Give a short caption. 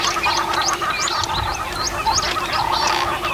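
Wild bush chorus of birds calling.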